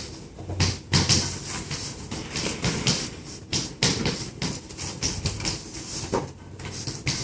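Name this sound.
rustling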